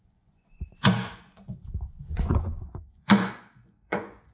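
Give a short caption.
Hammer striking the handle of a scraper wedged under a block bonded to a carbon-fiber jet ski hull floor, chiseling it loose: five sharp knocks at uneven intervals.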